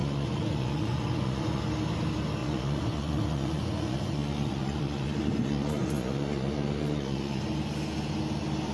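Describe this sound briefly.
A vehicle engine idling, a steady low drone that holds unchanged throughout.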